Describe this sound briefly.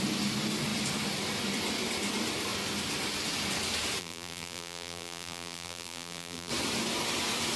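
Model trains running around the track: a steady mechanical hum that swells and fades slightly, over a constant hiss.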